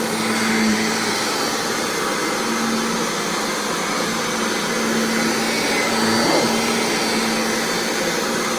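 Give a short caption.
Kirby G5 upright vacuum cleaner running steadily: a continuous motor hum and rush of air that swells and eases slightly. Its motor is one the owner finds weak and short of power.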